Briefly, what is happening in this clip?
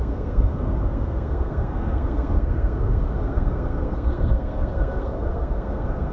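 Jet engines of an Airbus A330 Voyager tanker running steadily.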